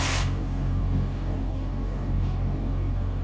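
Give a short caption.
Steady drone of an ATMOS PDP 35 diesel-driven mobile air compressor running.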